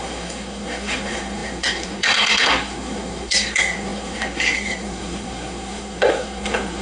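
A metal spoon clinking and scraping against a jar while scooping out almond butter: a few scattered taps and knocks, a quick cluster about two and a half seconds in, and a short ringing clink about three and a half seconds in.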